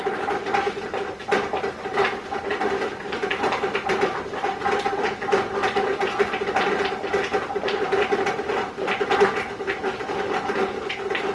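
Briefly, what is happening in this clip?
Kitchen faucet running water into a metal pot in the sink as it is rinsed out, over a steady hum.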